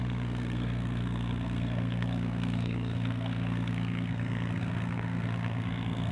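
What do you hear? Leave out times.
CAC CA-18 Mustang's Packard Merlin V-12 engine idling steadily, propeller turning, as the fighter taxis and turns on the apron.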